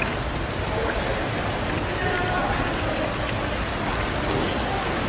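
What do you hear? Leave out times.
Hot oil sizzling steadily with small crackles as battered green chili peppers deep-fry, with faint voices in the background.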